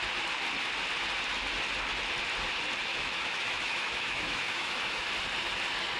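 Downpour: heavy rain falling steadily on wet pavement, roofs and puddles, an even hiss with no breaks.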